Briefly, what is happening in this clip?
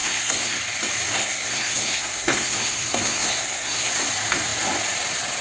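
Chopped onions and garlic sizzling steadily in hot oil in a kadai, stirred with a metal spatula that knocks and scrapes against the pan now and then.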